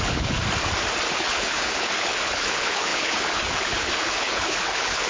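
Creek water rushing steadily, an even hiss throughout, with a few low bumps in the first second.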